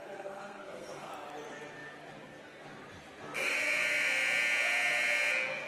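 Gymnasium scoreboard buzzer sounding one steady, harsh tone for about two seconds, starting about three and a half seconds in, signalling the end of halftime. Faint crowd chatter before it.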